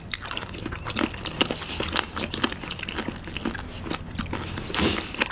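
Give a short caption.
Close-miked chewing of bone-in raw gizzard shad sashimi: crisp crunches of the small bones and wet mouth sounds, with a few louder bites.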